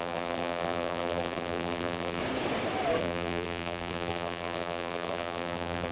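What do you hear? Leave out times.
Small waves breaking and washing up over a concrete ramp at the water's edge, the surf swelling and easing as each wave comes in.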